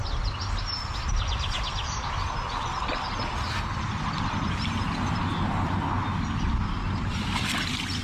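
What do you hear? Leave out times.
Water splashing as a hooked trout is played at the surface and drawn into a landing net, over a steady low rumble, with a few sharp clicks.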